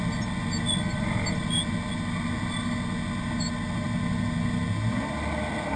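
Citroën Saxo VTS rally car's 1.6-litre four-cylinder engine idling, heard from inside the stripped, caged cabin. About five and a half seconds in, a deeper, louder rumble sets in for the last second.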